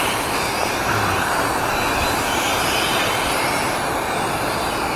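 Sharper Image Lunar 14.4-inch quadcopter drone's small motors and propellers whining steadily, loudest at the start as it flies close by, with gusty wind buffeting the microphone.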